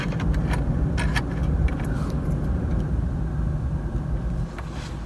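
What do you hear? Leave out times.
Low, steady rumble of a car, with scattered clicks and rustles of handling.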